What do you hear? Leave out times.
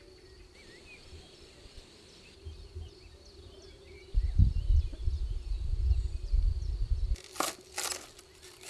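Bursts of rustling and crinkling handling noise in two spells, over a steady insect drone.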